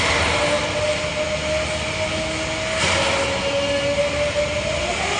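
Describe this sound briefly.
Combat robot's spinning weapon running at full power with a loud, steady whine.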